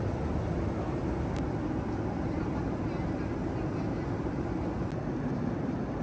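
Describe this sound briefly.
Steady cabin noise of a Boeing 737-500 airliner in flight: a low, even rush of engines and airflow heard from inside the cabin.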